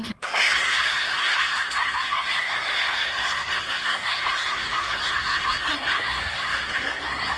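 Many people laughing and snickering at once, a steady dense laughter that starts abruptly about half a second in.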